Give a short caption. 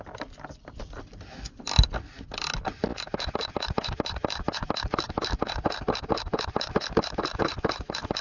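Ratchet wrench with a 27 mm socket clicking as it screws the oil filter cap up clockwise.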